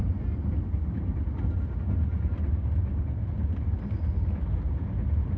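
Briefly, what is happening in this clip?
Steady low rumble of trains running on rails, heard from aboard a moving train as the Shatabdi Express passes on the next track, with a few sharp clicks.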